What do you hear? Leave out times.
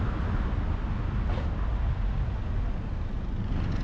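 Car driving along a road: a steady rumble of engine, tyres and wind.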